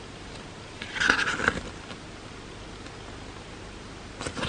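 Pages of an album photo book being turned by hand: two short paper rustles, one about a second in and a shorter one near the end.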